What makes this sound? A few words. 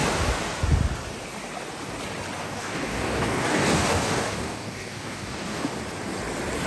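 surf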